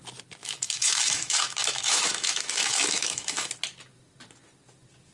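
Foil wrapper of a trading-card pack being torn open and crinkled by hand. The crinkling and tearing start about half a second in and stop about three seconds later.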